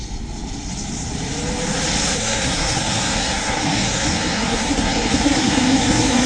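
Scratch-built turboshaft jet engine of a go-kart running under power, a loud jet roar that grows steadily louder as the kart approaches. A faint whine rises in pitch over the last couple of seconds.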